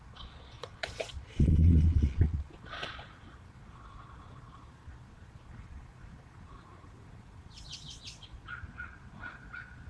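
Birds calling: a quick run of high chirps about seven and a half seconds in, then a string of short repeated calls to the end. A brief, loud low thump comes about one and a half seconds in.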